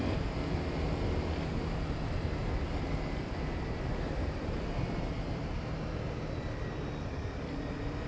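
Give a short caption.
Honda sportbike's engine running while under way, under a steady rush of wind over the rider-mounted camera.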